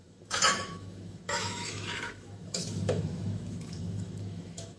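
A ladle stirring cooked black-eyed peas in an open pressure cooker: two wet scraping strokes, then a couple of light clinks against the pot.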